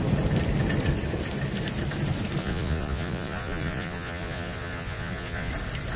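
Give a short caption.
Heavy rain falling steadily in a downpour.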